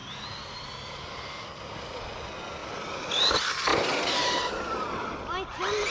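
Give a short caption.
Radio-controlled truck's electric motor whining, rising and falling in pitch again and again as it speeds up and slows down, with tyre noise on pavement.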